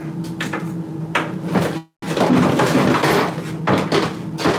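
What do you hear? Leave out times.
Tools and hardware clattering and knocking as someone rummages through a toolbox.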